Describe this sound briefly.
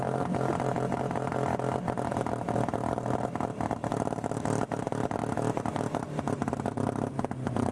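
The engine of a smashed-up Peugeot 309 hatchback running steadily, with dense clattering and rattling throughout.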